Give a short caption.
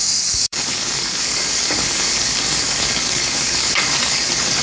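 Boiled cherry plums being pressed and rubbed through a stainless steel colander with a wooden spatula: wet squelching and scraping in quick irregular strokes, with a sharp click now and then.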